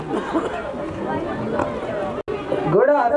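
Speech only: overlapping voices and chatter, broken by a sudden brief dropout about two seconds in, after which one voice comes in louder.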